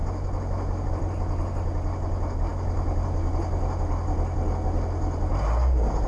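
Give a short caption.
Birds chirping.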